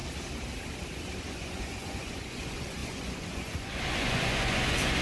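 Steady low rumble of airport apron noise. About four seconds in it turns louder and hissier, heard from inside an apron passenger bus.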